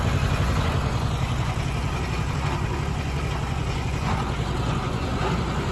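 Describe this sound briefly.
Case VAC tractor's four-cylinder engine running steadily with an even, pulsing exhaust while the tractor is driven.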